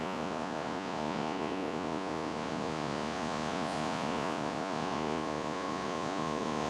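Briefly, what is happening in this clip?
N700-series Shinkansen train pulling out of the platform and gathering speed, its cars passing with a steady rushing noise.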